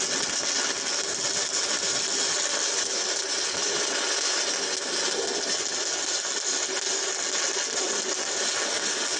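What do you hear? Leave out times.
Stick-welding (shielded metal arc) arc crackling steadily and without a break as a root pass is run on a steel joint.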